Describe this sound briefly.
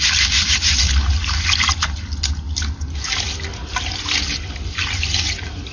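Rice being washed by hand in a terracotta bowl of water: repeated sloshing and splashing as the hands rub and stir the grains.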